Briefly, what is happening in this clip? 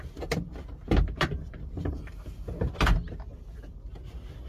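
Plastic interior trim of a Chevy Cobalt SS being worked loose by hand.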